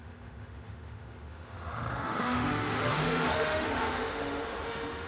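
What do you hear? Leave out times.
Drag-racing cars, one a fast door car, idling steadily at the starting line.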